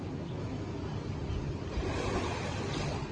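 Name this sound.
waves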